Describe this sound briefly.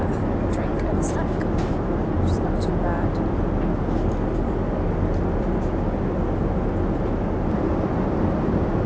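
Steady cabin noise of a Boeing 787 Dreamliner in cruise: a constant low rush of engine and airflow.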